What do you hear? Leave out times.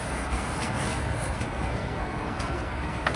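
Steady low background hum, with a few faint clicks.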